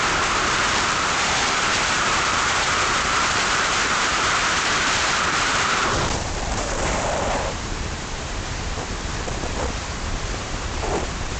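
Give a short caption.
Loud wind buffeting the microphone from an open convertible at highway speed, a steady rushing noise.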